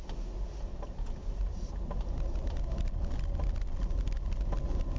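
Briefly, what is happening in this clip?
Car driving on a dirt road, heard from inside the cabin: a steady low rumble of engine and tyres.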